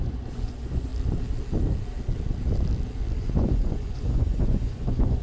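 Wind buffeting the microphone of a camera on a moving bicycle: a loud, uneven low rumble that surges irregularly.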